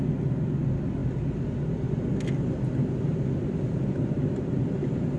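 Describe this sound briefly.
Steady low rumble of engine and road noise inside a moving vehicle's cab.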